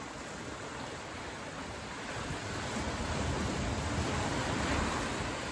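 Ocean waves washing in over rocks and up a sandy beach and draining back, a steady rushing wash that swells louder midway and eases near the end.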